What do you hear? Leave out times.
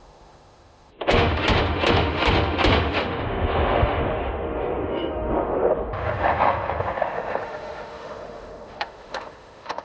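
A 5.45 mm VULKAN-M bullpup AK rifle fired without a suppressor, through its muzzle brake, with ordinary cartridges. First comes a rapid string of about six shots with a long rolling echo. Later there are two short quick strings of four or five shots each.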